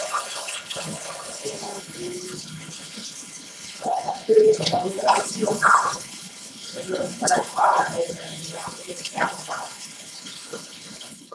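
Kitchen faucet running into a stainless steel sink while a silicone ice cube tray is rinsed under the stream, the water hiss slowly fading and stopping as the tap is shut off at the end. A child coughs a couple of times partway through.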